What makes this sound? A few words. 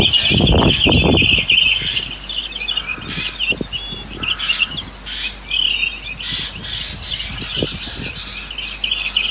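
jay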